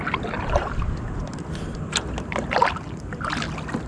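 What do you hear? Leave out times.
Kayak paddle strokes.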